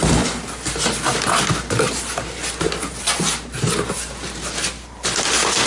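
Cardboard box being handled: the outer box lifted off and the inner box's flaps pulled open, a run of short scrapes and knocks. About five seconds in, kraft packing paper starts crinkling steadily as a hand digs into it.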